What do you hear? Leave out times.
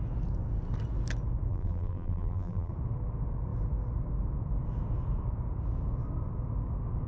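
Steady low rumble of wind on the microphone.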